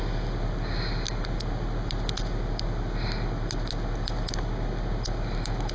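Wood campfire crackling, with irregular sharp pops from the burning logs and a cluster of pops about three and a half seconds in.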